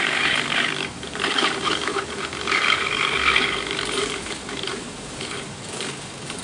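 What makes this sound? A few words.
servo motor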